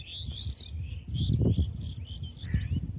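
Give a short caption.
Many small birds chirping and twittering, with a few low gusts of wind buffeting the microphone.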